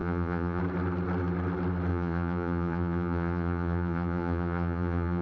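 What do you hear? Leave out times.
Drone motors and propellers humming steadily.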